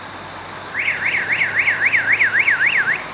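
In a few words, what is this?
car alarm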